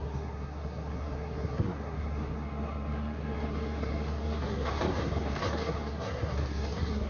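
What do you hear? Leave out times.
SANY crawler excavator at work: its diesel engine runs steadily under load with a hydraulic whine.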